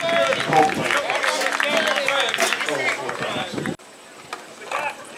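Several voices of football players and coaches shouting and calling over one another on the field. The sound drops off abruptly about three and a half seconds in, leaving a few quieter, scattered calls.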